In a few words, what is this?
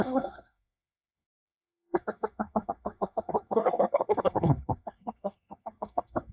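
chicken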